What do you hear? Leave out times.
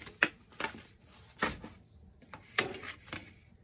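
Hands rubbing salt into raw tuna and salmon in a stainless steel tray: gritty scraping and rubbing, broken by irregular sharp clicks and taps against the metal tray.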